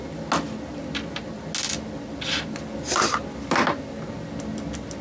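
Scattered small clicks and short rattles of an RC car's plastic front suspension and wheel hub parts being handled, about five in all, the loudest about three and a half seconds in.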